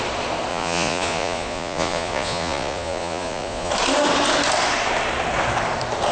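Roller hockey play: the rattle and rolling of skate wheels on the rink floor, with sticks clacking. About three and a half seconds in comes a sudden, louder burst of noise as play crowds the net.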